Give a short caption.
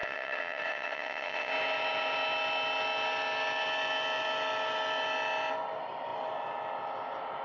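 Proto-Sound 3.0 sound system of an MTH O-gauge Bessemer & Lake Erie F7 diesel model playing a long multi-note air horn blast through its speaker.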